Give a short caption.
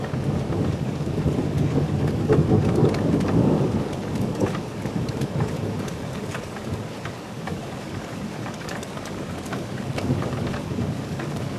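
Thunderstorm: steady rain falling throughout.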